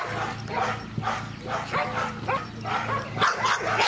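A dog barking repeatedly, about two to three sharp barks a second, as it holds its place on the object it guards: a trained bark and hold, barking at a person without biting.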